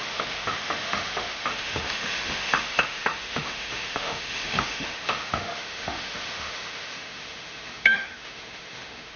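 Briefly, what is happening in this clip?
Sliced onion sizzling in a frying pan while a spatula stirs and scrapes it, with many sharp clicks of the spatula against the pan.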